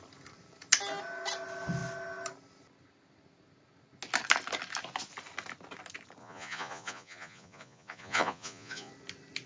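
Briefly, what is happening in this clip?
Hands handling wiring and small plastic electrical parts: a blade fuse is pushed into its inline holder and wiring plugs are fitted together, giving a run of small clicks and rustles.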